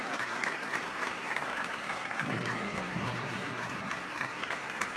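Large audience applauding: dense, steady clapping for an orchestra taking its bows.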